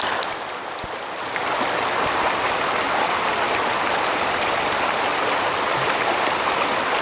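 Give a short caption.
Rushing, bubbling water of a shallow, rocky mountain creek, mostly heard through the microphone of a waterproof phone held underwater in the current.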